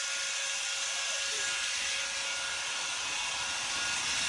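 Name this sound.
hair clippers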